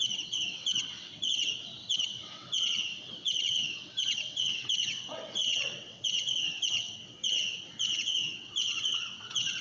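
A small bird chirping over and over, about two or three short, high chirps a second.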